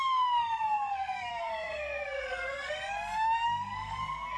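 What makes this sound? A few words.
fire engine siren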